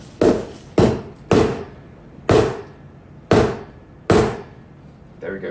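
An espresso portafilter knocked against the bar of a metal knock box six times, sharp separate knocks at an uneven pace, to empty out the spent coffee puck.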